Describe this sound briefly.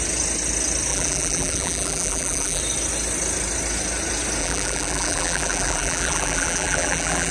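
Steady outdoor background noise with a low wind rumble on the microphone, unchanging throughout.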